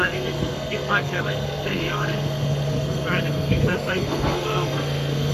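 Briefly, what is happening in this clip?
A vehicle engine running steadily.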